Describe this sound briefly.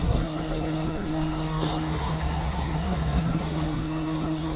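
HAM STC500C truck crane's engine running at a steady speed, a constant hum with no change in pitch.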